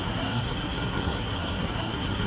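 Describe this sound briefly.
Steady machine noise of a LEGO model power plant running: an even whir with a low hum underneath, unchanging throughout.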